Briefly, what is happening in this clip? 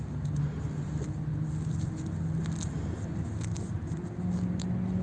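Two hedgehogs jostling in dry grass: irregular rustling with scattered sharp clicks and ticks.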